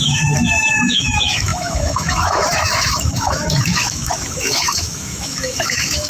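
Pond water splashing and dripping as a cast net is hauled in by hand, in irregular small splashes and drips.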